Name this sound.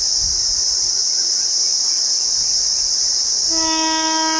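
train horn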